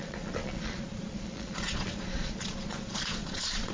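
Foil trading-card pack wrapper crinkling as it is torn open by hand. The irregular crackles start about two seconds in and get louder toward the end, over a steady low hum.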